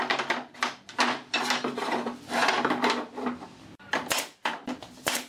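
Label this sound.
woodworking tools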